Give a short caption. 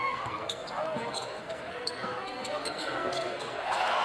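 Live basketball game sound in a gym.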